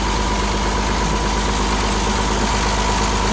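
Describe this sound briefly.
Caterpillar 977 crawler loader's diesel engine running steadily and loudly.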